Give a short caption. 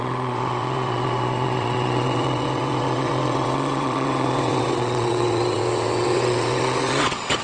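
Compound-turbo Cummins diesel pickup under full load on a chassis dyno, with a turbo whistle over the engine note.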